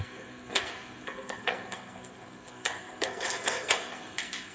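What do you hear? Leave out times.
Irregular metallic clinks and taps of nuts and bolts being fitted to a steel hospital bed frame's caster leg.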